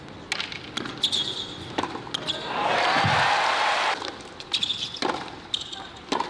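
A tennis ball bouncing on a hard court in sharp, ringing knocks, a few each second, in two groups. A short swell of crowd noise comes about two and a half seconds in.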